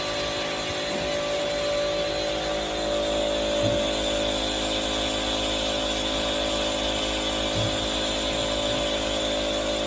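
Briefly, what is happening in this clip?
Compressor nebulizer running steadily for a dog's inhalation treatment: a constant motor hum with an even hiss.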